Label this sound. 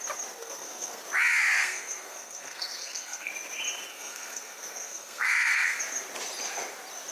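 crow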